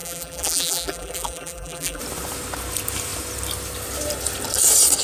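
Close-up wet eating sounds: chewing and slurping of food eaten by hand, with two louder, crackly wet bursts, one about a second in and one near the end.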